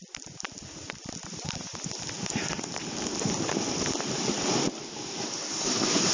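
Snowboard sliding and turning over fresh snow: a scraping hiss full of small crackles and ticks, which grows louder in the second half.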